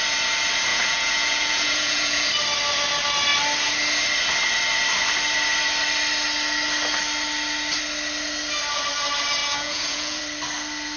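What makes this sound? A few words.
CNC drill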